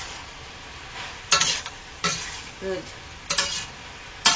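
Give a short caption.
Vegetables stir-frying in a stainless steel pan: a metal spatula stirs and scrapes the pan in about six short strokes over a steady sizzle.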